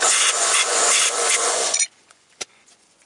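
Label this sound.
belt sander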